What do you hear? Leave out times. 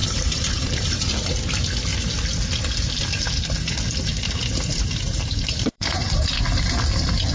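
Food sizzling as it fries in a pan on a portable gas camp stove, with two sharp clicks.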